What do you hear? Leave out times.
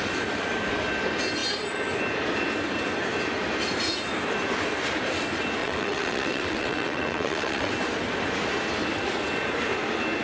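Steady rumble and clatter of a freight train's tank cars rolling past on steel wheels, with a thin, steady squeal from the wheels and now and then a sharp click over the rail joints.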